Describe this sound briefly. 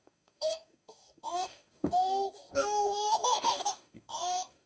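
A baby laughing in repeated bursts of high-pitched belly laughs.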